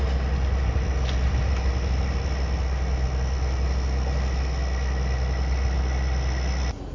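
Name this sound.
demolition machinery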